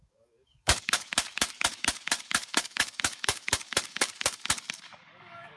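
Rifle firing a rapid, evenly paced string of about twenty shots, roughly five a second, starting about a second in and lasting about four seconds, the first shot the loudest.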